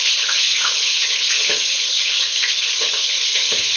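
Chicken pieces frying in a shallow layer of hot oil in a pan: a steady sizzling hiss with a few sharp pops and spatters.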